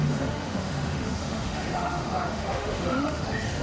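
Indistinct, distant voices murmuring over a steady low rumble of background noise.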